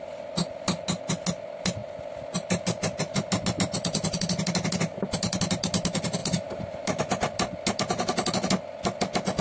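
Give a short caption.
A pointed punch tapped rapidly against a paper carving pattern on a wooden panel, pricking rows of dots along the drawn lines to transfer the design onto the wood.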